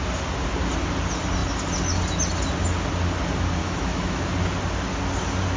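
Steady city rain ambience: an even hiss over a low traffic rumble, with a run of short high chirps about two seconds in.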